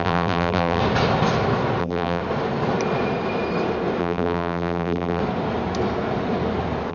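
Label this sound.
streetcar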